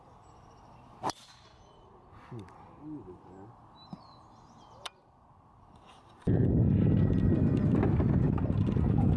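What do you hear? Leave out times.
A driver striking a golf ball off the tee.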